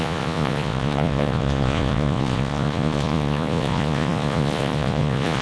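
Boat engine running steadily at trolling speed, with wind on the microphone and water rushing past the hull.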